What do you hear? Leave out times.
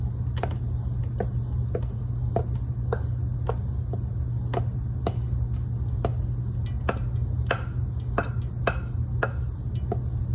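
Spatula scraping and tapping against a glass bowl as thick blended sauce is scraped out into a metal pan.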